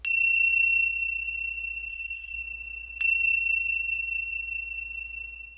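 A high, clear chime struck twice, about three seconds apart, each stroke ringing out with a single strong pitch and slowly fading, over a faint low hum.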